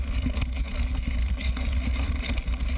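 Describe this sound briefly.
Wind buffeting the microphone of a GoPro action camera on a moving mountain bike: a steady heavy low rumble with frequent small knocks and rattles from the bumpy track.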